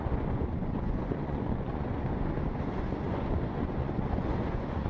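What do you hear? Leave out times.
Yamaha XT660Z Ténéré's single-cylinder engine running while riding, nearly buried under steady wind noise rushing over the bike-mounted camera's microphone. The sound holds evenly throughout.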